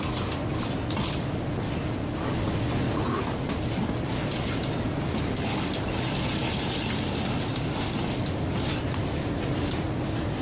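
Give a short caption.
Handling noise from reassembling a steel air hose reel.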